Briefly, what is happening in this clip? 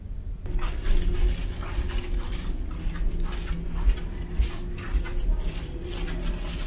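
Footsteps and scratchy handling rustle from someone walking with a handheld camera along a carpeted ship corridor, with irregular soft thuds. Under them runs a steady low hum from the ferry's machinery.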